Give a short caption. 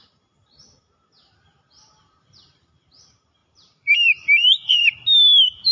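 Oriental magpie-robin singing.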